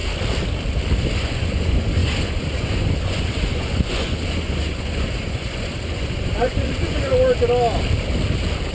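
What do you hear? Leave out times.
Wind buffeting the camera microphone over water rushing past the hull of a C&C 34/36 sailing yacht under way: a steady rumbling noise.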